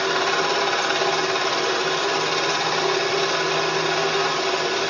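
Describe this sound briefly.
Metal lathe cutting a steel bar under water-based coolant: a steady machining whir with a motor whine.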